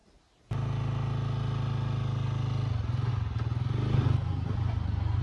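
Motorcycle engine running steadily under way, cutting in abruptly about half a second in; its note shifts about two and a half seconds in.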